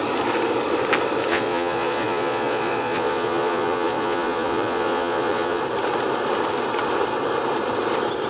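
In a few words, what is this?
camp stove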